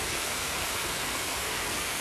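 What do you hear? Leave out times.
Steady, even hiss picked up by a compact camera's microphone, with no speech.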